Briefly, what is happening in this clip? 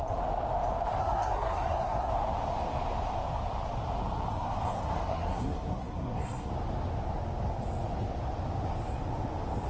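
Car driving over cobblestones: a steady, loud rumble of tyres and engine.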